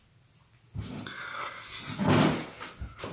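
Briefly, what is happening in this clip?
A person moving into place and sitting down close to the microphone: rustling and shuffling.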